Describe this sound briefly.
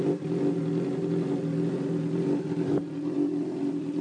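Honda CBR600RR inline-four engine in a custom ATV idling steadily through its exhaust.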